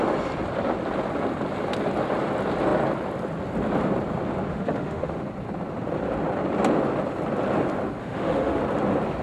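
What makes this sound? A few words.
rain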